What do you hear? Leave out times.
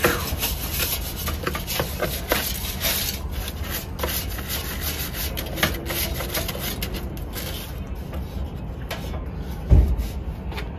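Stiff-bristled hand brush scrubbing caked cigarette dust off a box fan's blades and housing in quick, repeated scratchy strokes.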